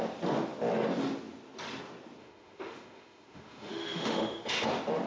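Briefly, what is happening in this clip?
Creaks, rubs and knocks from a chiropractic table and the patient's body during a lower-back manipulation.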